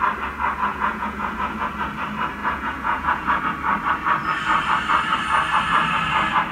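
Steam locomotive sound from a YouChoos DCC sound file in a Bachmann OO gauge LMS 1P 0-4-4 tank engine, played through the model's small speaker: a steady quick rhythm of exhaust chuffs as the loco runs. A hiss joins in for about two seconds past the middle.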